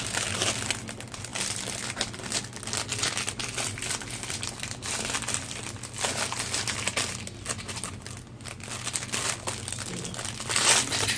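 Plastic packaging crinkling and rustling as it is handled, with a louder stretch of crinkling near the end.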